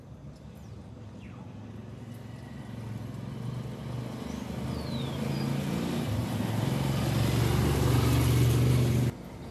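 A motor vehicle's engine approaching, growing steadily louder for about nine seconds and then cutting off suddenly near the end. A bird gives a short falling whistle about halfway through.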